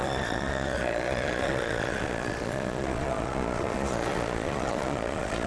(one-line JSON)
{"title": "HBF Köln - singing escalator", "date": "2011-01-30 23:40:00", "description": "sunday night, Cologne main station, singing escalator, people going down to the subway", "latitude": "50.94", "longitude": "6.96", "altitude": "58", "timezone": "Europe/Berlin"}